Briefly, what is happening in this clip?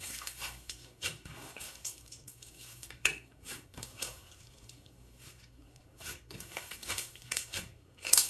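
Slime being stretched, squeezed and folded by hand, making irregular sharp sticky pops and crackles as air pockets burst.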